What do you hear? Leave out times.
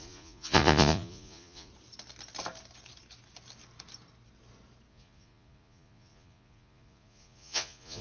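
Small metal jump rings clinking and pliers clicking as the rings are closed and worked into a chainmail weave.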